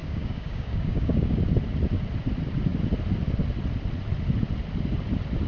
Sound effects > Natural elements and explosions
Rain sound
raining with sound
raining, weather, rain